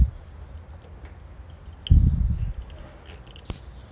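Light metallic clicks of needle-nose pliers working a spring clip on a carburetor vacuum hose. There is a short low thud just after the start and a louder dull rumble of handling about two seconds in.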